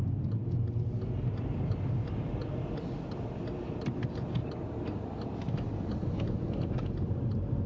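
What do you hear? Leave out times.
Car engine and tyre noise heard from inside the cabin while driving through a roundabout: a steady low rumble, with the engine note rising and falling slightly as the car accelerates.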